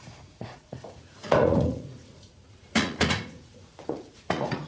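Several sharp knocks and clatters of crockery and utensils handled on a wooden kitchen table. The loudest comes about one and a half seconds in and rings briefly.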